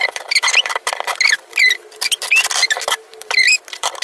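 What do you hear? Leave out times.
Fast-forwarded sound of Lego bricks being handled and snapped together: a rapid, irregular run of small clicks mixed with high, squeaky chirps.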